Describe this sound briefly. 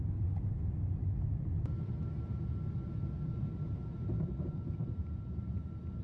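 Loud, steady low rumble of engine and airflow heard from inside an airliner's cabin in flight, with one of its jet engines failed and stripped of its cowling.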